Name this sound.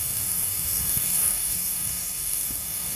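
tattoo machine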